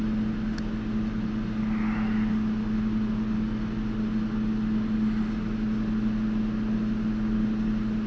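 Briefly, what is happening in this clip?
Steady low machine hum, one strong deep tone with fainter overtones, holding level throughout.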